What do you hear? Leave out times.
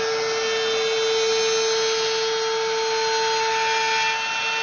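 DeWalt plunge router running at full speed, its bit cutting a groove in a wooden panel: a loud, steady high whine that wavers slightly as the bit is pushed through the wood.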